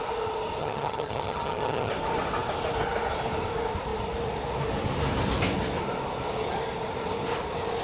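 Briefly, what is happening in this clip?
Loaded container flat wagons of an intermodal freight train rolling past at close range.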